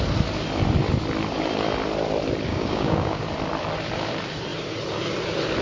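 Turbine helicopter hovering low, its engine and rotor running steadily.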